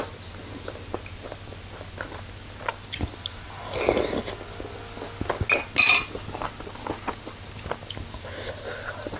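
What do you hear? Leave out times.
Close-miked eating sounds.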